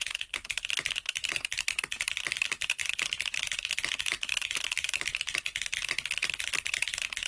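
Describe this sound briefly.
Continuous fast typing on a Mode Sonnet mechanical keyboard fitted with Gateron Golden Cap V2 switches, lubed with Krytox 205g0: a dense stream of keystroke clacks.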